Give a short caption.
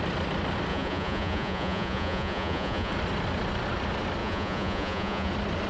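Diesel engines of a long line of tractors and lorries idling together in a steady, low drone.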